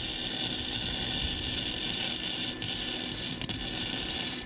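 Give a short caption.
Flux-core wire-feed welder arc.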